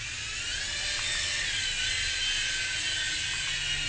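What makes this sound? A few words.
toy helicopter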